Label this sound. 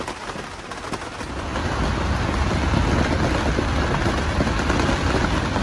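rain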